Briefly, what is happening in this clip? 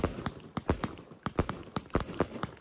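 A finale of 200-gram consumer firework cakes fused together, firing rapid sharp reports one after another.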